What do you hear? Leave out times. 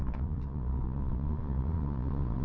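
2023 Mini Cooper SE electric car on the move.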